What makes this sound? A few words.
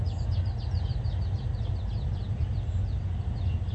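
bird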